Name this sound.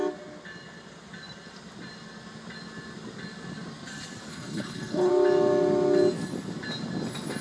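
passenger train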